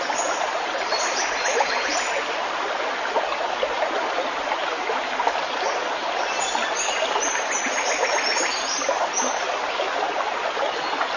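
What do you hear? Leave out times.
Steady rushing hiss of noise, even throughout.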